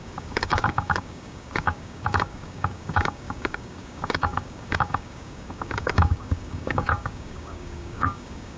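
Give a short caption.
Footsteps on a wooden plank boardwalk: irregular knocks and clicks, some in quick clusters.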